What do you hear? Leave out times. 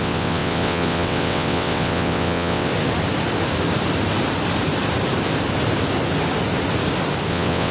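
Waterfall and river rapids rushing: a steady, unbroken noise of falling and flowing water.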